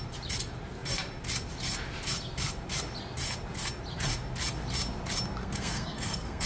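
A hand brush scrubbing a rusty brake part that has been sprayed with brake cleaner, in quick even strokes about three a second.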